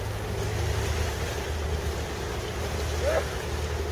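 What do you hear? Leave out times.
Wind blowing across the microphone, swelling in a few gusts, over a steady low rumble of boat engines and water on the river.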